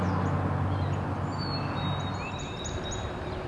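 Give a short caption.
Several wild birds singing and chirping over a steady low outdoor background rumble.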